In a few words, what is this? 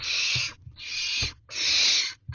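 barn owlet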